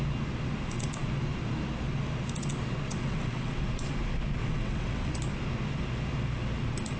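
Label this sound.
computer mouse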